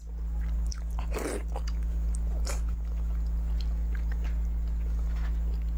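Close-up mouth sounds of a person biting into and chewing a large soft piece of cooked food, with a few distinct wet bites about half a second, a second and a half and two and a half seconds in. A steady low hum runs underneath.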